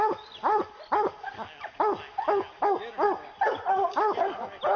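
English hounds barking treed at a black bear: a steady chop of barks, each rising and falling in pitch, about two or three a second and overlapping in places. This is the tree bark, the sign that the dogs have the bear up a tree.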